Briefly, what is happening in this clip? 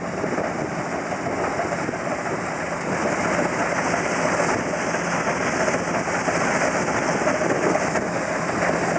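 New Holland CS6050 combine harvester running while it cuts rice: a steady mechanical din of engine and threshing machinery. It grows a little louder as the machine drives its header up close.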